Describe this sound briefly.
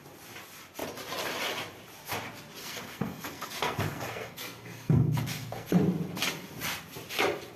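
Irregular scrapes and knocks of hand plastering: cement mortar stirred and scooped in metal pans, and a trowel throwing mortar onto a brick wall.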